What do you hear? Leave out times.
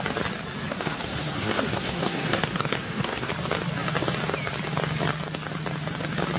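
Rain falling on forest leaves: a dense, steady patter of drops.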